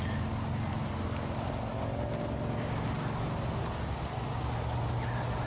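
A steady, low mechanical drone, such as a motor running, with a few held low tones that hardly change.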